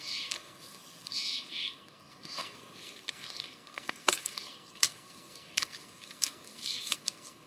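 Small garden hand trowel working loose soil: a few soft scrapes and a scattering of sharp clicks, several seconds apart.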